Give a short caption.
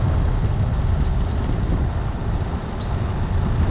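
A vehicle driving on a rough dirt forest road: a steady low rumble of engine and tyres on gravel.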